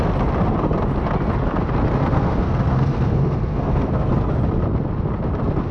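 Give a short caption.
Custom Coasters International wooden roller coaster train running at speed: a steady, loud rumble of the wheels on the wooden track, heard from the front of the train with wind buffeting the microphone.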